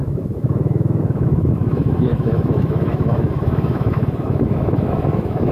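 Motorcycle engine running steadily under way, a fast, even low pulsing that gets louder about a second in.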